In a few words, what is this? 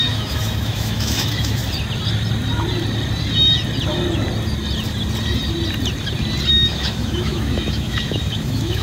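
chicken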